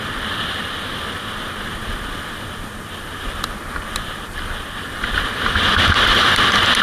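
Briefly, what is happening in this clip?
Wind rushing over a helmet camera and mountain bike tyres rolling on a dry dirt trail, with a few small knocks from bumps.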